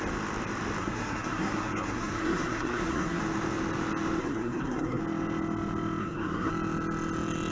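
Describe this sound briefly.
Motorcycle engine running steadily at highway cruising speed, with heavy rushing noise over it.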